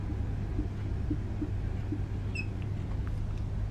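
Whiteboard marker squeaking and tapping against the board while writing, with one brief high squeak about two and a half seconds in, over a steady low room hum.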